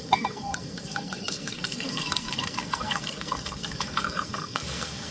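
Red wine glugging out of a glass bottle into a metal camping mug, in a run of short bubbly gurgles. Near the end, two metal mugs clink together once with a short ring.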